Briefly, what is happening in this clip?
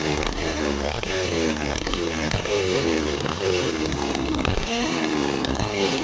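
Small two-stroke chainsaw engine running. After a short stretch of hiss and a brief break, the throttle is blipped repeatedly.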